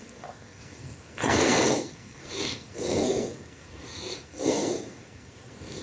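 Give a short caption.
A person breathing audibly close to the microphone.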